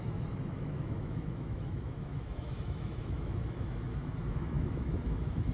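Jet airliner engines rumbling steadily, a little louder near the end.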